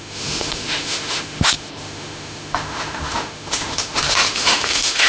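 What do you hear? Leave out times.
An empty Drina Gold cigarette pack being crumpled by hand.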